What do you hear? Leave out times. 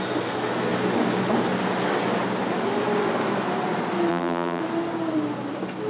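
A vehicle passing along the street.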